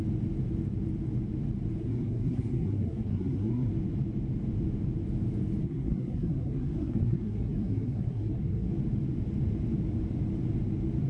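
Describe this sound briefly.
Steady low rumble of jet engine and airflow noise inside an airliner's passenger cabin in flight.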